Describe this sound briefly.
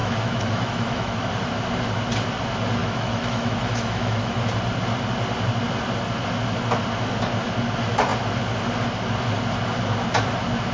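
Steady low hum of an electric motor running, like a fan or blower, with a few faint clicks and taps over it.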